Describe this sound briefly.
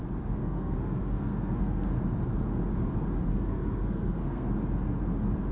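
Steady road and engine noise heard inside a car's cabin while cruising on a highway, a deep rumble heaviest in the low end.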